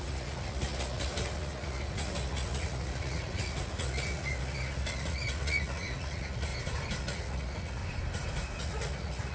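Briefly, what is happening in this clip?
A long freight train of empty covered hopper cars rolling past: a steady low rumble with irregular clicks and clatter from the wheels and cars.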